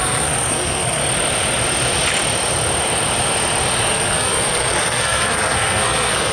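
Jet airliner's engines heard across the airfield, a steady low rumble as the plane rolls out along the runway just after landing, growing a little louder near the end.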